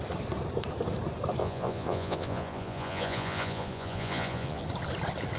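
Wind buffeting the microphone over a steady outdoor wash of noise, with scattered sharp clicks; the loudest click comes about one and a half seconds in.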